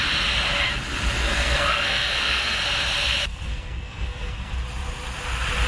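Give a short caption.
Wind rushing over an action camera's microphone in paraglider flight: a loud, steady rush with a deep rumble.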